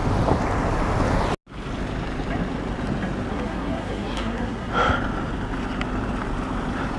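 Steady road and wind noise of a car driving over a rough track, cutting off abruptly about a second in; then a Toyota Innova's engine and tyres crunching slowly over a rocky dirt track, with wind.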